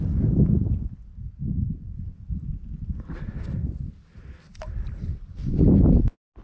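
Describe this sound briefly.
Handling noise on the ice: clothes rustling and snow crunching as an ice angler kneels over a hole and pulls a fishing line up by hand.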